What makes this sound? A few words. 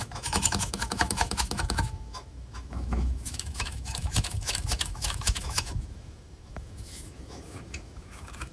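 ratchet wrench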